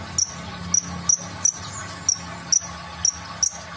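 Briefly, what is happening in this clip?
Van Hasselt's sunbird (kolibri ninja) calling.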